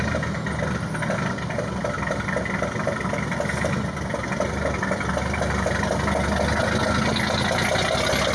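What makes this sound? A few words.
fire truck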